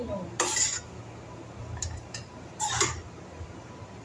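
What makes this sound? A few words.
utensils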